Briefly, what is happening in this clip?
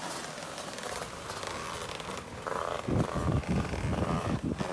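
A pack of outlaw karts' engines running together as they circle a dirt oval.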